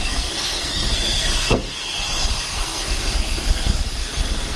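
Wind rushing over the microphone, with a single thump about two seconds in as the hatchback's rear hatch is shut.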